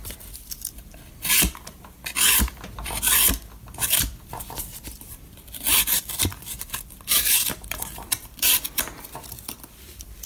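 Steel blade of a Victorinox Swiss Army knife scraping in about ten short strokes, in two runs with a pause in the middle.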